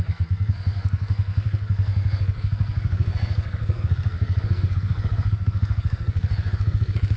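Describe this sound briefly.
Motorcycle engine running steadily while riding a rough trail, with knocks and clatter over the ground.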